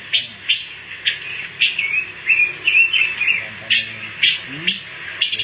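Caged pancawarna songbird calling: sharp chirps repeated about twice a second, with a short warbling phrase in the middle and a quick rattle of notes near the end.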